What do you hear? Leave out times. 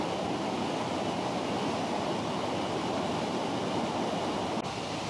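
Mountain stream rushing over rocks.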